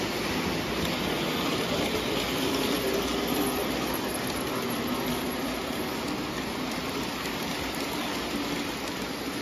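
O gauge model passenger train's metal wheels rolling over three-rail tinplate track, a steady rumble with a faint hum that swells a little about one and a half to four and a half seconds in as the cars pass close.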